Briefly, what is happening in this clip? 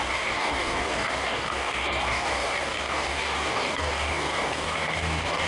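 Caloi XRT mountain bike's tyres rolling over a dirt road, an even crunching hiss with scattered small clicks and rattles from the bike on the rough surface.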